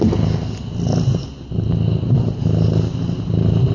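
Kitten purring steadily while being petted, the low purr pulsing in cycles with a short lull about one and a half seconds in. A brief knock about a quarter of a second in.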